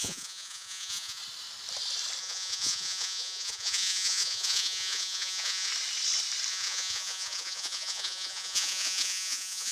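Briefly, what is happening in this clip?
Garden hose spraying water onto a yacht's bow anchor and deck fittings, a steady hiss with splashing that swells and fades as the spray moves.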